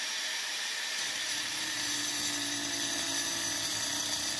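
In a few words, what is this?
angle grinder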